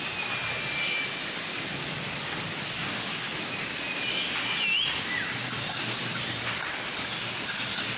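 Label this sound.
camping stove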